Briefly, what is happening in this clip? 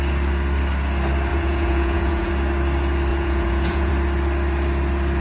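An engine running steadily at idle: an unbroken low hum with a steady tone above it.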